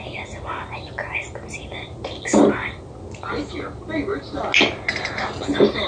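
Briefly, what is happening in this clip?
A woman whispering close to the microphone in short, broken phrases.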